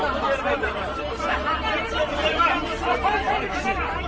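Several people's voices talking over one another at close range in a crowded bus carriage, with a low steady hum underneath.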